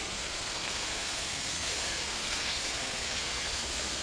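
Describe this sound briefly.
Steady rush of falling water, with a few faint bird chirps now and then.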